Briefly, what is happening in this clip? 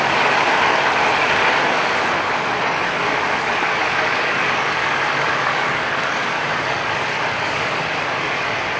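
Steady street traffic noise, with a heavy military truck's engine running close by among cars, a bus and a tram.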